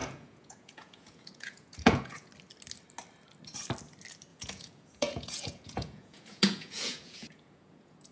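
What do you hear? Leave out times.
Irregular knocks, taps and clatter of kitchen utensils and dishes being handled during food preparation.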